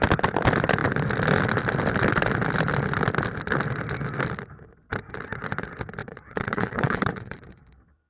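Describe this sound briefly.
Radio-controlled toy car's electric motor and gears running with a steady high whine and rumbling wheel noise on tarmac, heard close up from a camera mounted on the car.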